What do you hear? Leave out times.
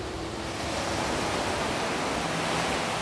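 Sea surf breaking and washing up a sandy beach, swelling and easing in long surges, with wind buffeting the microphone.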